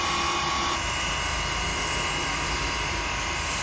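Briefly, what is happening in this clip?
Sierra Railway No. 28 steam locomotive standing, with a loud, steady hiss of steam.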